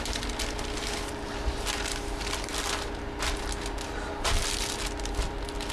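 Clear plastic bag around a jersey crinkling as it is handled, in scattered short crackles. About four seconds in there is one sharp knock, the loudest sound.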